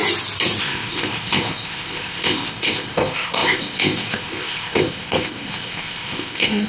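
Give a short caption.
Sliced shallots and garlic sizzling in hot oil in a wok while being sautéed until soft and fragrant, with a spatula stirring them and scraping and tapping against the pan a dozen or so times at irregular intervals.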